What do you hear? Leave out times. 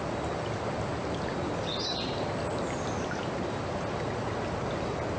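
Shallow forest creek flowing with a steady rush of water.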